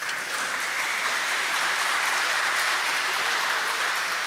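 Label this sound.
applause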